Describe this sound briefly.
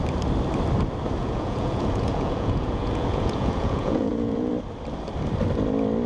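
Enduro dirt bike engine revving hard on a trail ride, its pitch climbing and dropping again and again as the rider works the throttle and gears. A rushing noise of wind, tyres on dirt and chassis rattle runs under it, heard from a camera mounted on the bike.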